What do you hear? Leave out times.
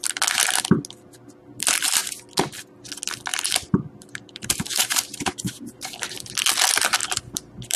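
Foil trading-card pack wrappers crinkling and tearing in irregular bursts as Panini Certified hockey packs are cut open with scissors and handled.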